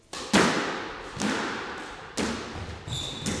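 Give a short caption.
Squash rally.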